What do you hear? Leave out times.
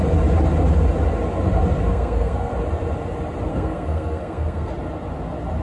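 Abukuma Express 8100 series thyristor phase-controlled AC electric train pulling away from the platform. Its low running rumble fades steadily as it draws off into the distance.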